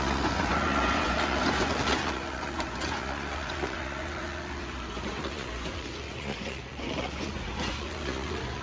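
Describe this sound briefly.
Heavy diesel engine of earthmoving machinery running continuously.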